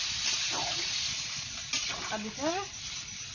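Chicken curry sizzling in a hot kadai just after water has gone in on the browned meat: a steady hiss that slowly dies down, with a few sharp clicks of utensils against the pan.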